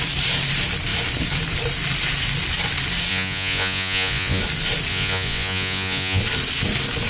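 Shredded chicken sizzling as it is sautéed in a nonstick frying pan, stirred and scraped around with a silicone spatula. A few short knocks of the spatula against the pan come through the steady sizzle.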